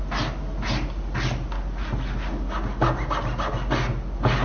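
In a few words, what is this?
cloth rubbing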